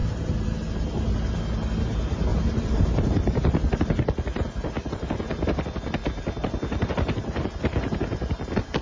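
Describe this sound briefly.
Helicopter rotor and engine heard from inside the cabin: a steady low rumble.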